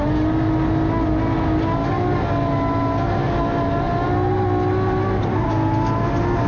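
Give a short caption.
BMW M3 rally car's engine at hard throttle, heard inside the cabin. The pitch climbs through each gear and drops back at every upshift.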